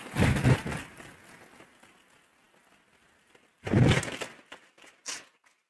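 Dull thumps and small clicks from handling of a handheld microphone: one about half a second in, a louder one about three and a half seconds in, then two faint clicks.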